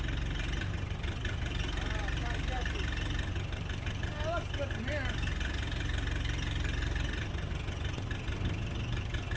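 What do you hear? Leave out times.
Backhoe loader's engine running under load as its bucket pushes a box truck body up onto a trailer.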